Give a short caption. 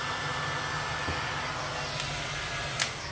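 Handheld electric heat gun blowing hot air with a steady rush.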